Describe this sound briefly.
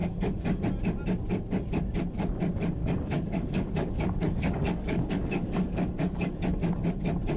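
GWR Grange class two-cylinder 4-6-0 steam locomotive No. 6880 Betton Grange heard from its footplate while working along the line: a steady, fast, even rhythm of beats that keeps going without a break.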